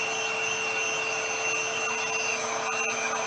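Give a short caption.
RevAir reverse-air hair dryer running, its base unit's suction fan drawing a section of hair into the wand: a steady rush of air over a constant hum, with a faint whistle that comes and goes and wavers in pitch.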